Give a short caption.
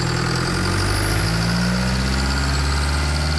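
Mercedes MBE 900 4.3-litre turbocharged four-cylinder diesel engine running at a steady idle.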